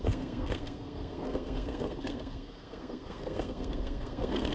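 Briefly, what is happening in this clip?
Specialized Stumpjumper mountain bike ridden along a dirt trail on knobby Maxxis tyres: a continuous rolling rumble from the tyres on the ground, with many quick clicks and knocks as the bike clatters over bumps.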